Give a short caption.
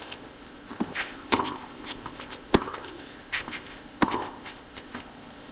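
A tennis rally on a clay court.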